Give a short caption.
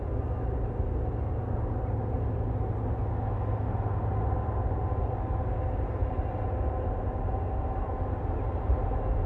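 Freightliner Class 70 diesel locomotive (GE PowerHaul V16 engine) approaching at the head of a container freight train.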